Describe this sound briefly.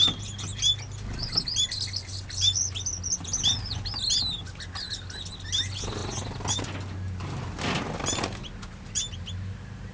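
Small aviary finches chirping.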